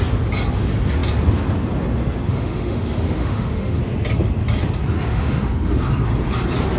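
Double-stack intermodal well cars of a freight train rolling past: a steady low rumble of steel wheels on rail, with scattered clicks and knocks.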